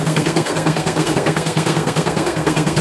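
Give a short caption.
CNY E900 computerized embroidery machine stitching a design: a rapid, steady clatter of needle strokes over a low motor hum.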